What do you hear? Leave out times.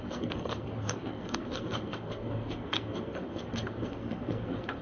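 Close-miked eating sounds from roast chicken eaten by hand.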